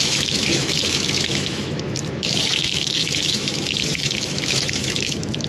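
Outdoor shower water spraying over a spinning reel and splashing on concrete, rinsing the salt water off with fresh water. The spray breaks off briefly about one and a half seconds in, comes back, and stops about five seconds in.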